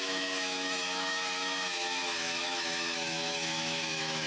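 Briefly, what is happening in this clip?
Pneumatic cut-off wheel cutting through a Corvette's firewall: a loud, high whine with a bright hiss, its pitch sagging and recovering as the disc bites into the metal.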